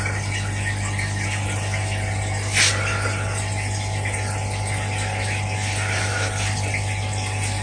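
Steady low hum with a light hiss over it, and one sharp click about two and a half seconds in.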